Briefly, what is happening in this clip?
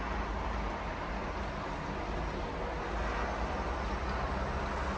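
Steady road traffic: a continuous wash of cars and lorries passing on a multi-lane road, with a low engine rumble underneath.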